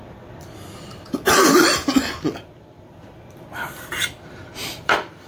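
A man coughs once, a loud rough cough about one and a half seconds in that lasts about a second. A few fainter short sounds follow, with a short sharp click near the end.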